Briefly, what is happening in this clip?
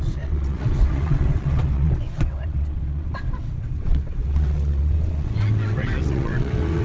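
Car engine and road noise heard from inside the cabin as a rental car is driven hard up a winding mountain road, the engine note rising and falling as the driver works the revs through the bends.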